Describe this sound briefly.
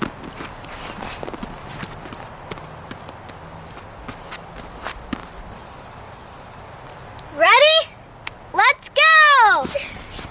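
Soft, scattered taps of hands and feet landing on a vinyl gymnastics mat over a quiet outdoor background.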